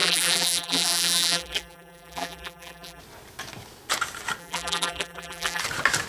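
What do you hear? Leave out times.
Small plastic building-kit pieces clattering and rattling against each other as a hand spreads and shuffles them across a cutting mat, in several bursts of dense clicking with short pauses between.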